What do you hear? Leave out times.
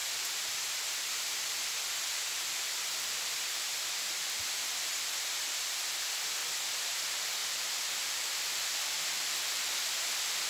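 Steady hiss of falling rain, even and unbroken throughout.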